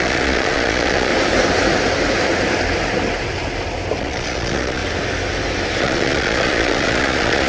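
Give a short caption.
Small sea waves lapping and washing on a beach shore, a steady hiss that swells and eases.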